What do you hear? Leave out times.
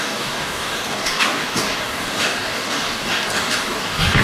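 Virutex PEB250 portable edgebander running steadily as it feeds edge banding tape along a panel edge, with scattered knocks and clacks.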